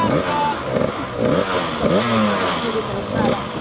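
Several small dirt-bike engines running, revved in repeated quick throttle blips so their pitch sweeps up and down, over a busy mix of engine noise.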